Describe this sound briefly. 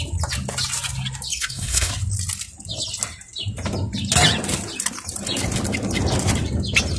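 Caged canaries and small finches chirping in short calls and fluttering their wings, over the low rumble of a handheld microphone being moved.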